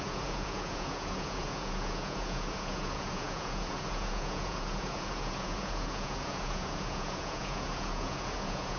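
Steady rushing noise with a faint low hum underneath, unbroken and without distinct events.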